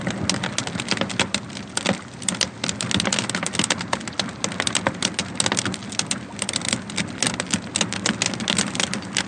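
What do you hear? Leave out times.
A fire burning, with dense, irregular crackles and pops over a steady low rumble.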